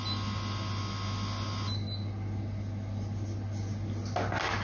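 InFace blackhead vacuum's small suction motor running with a steady whine, a short beep from its touch button as it changes suction level, then another beep about two seconds in as it is switched off and the whine cuts off. Near the end a few sharp clicks of the device being handled.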